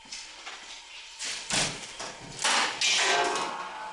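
A car's hood being unlatched and lifted open: a few sharp clunks from the latch, the loudest about two and a half seconds in, then a longer metallic sound that fades as the hood swings up.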